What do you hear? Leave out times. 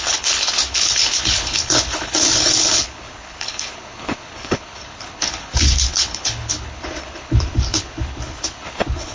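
Light clicks of small plastic kit parts being handled.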